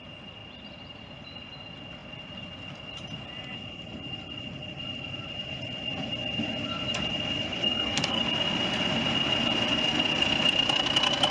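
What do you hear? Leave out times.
BR Class 40 diesel-electric locomotive running slowly past with its engine working.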